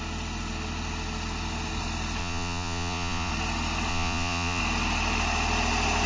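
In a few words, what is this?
tractor engine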